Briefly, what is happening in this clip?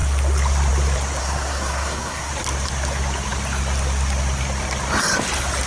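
Shallow mountain creek running over rocks, a steady trickle and rush of water.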